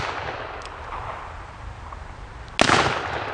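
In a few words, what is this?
revolver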